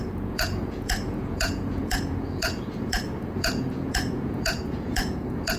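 Steady clock-style ticking, about two even ticks a second, marking a timed rest interval between exercises.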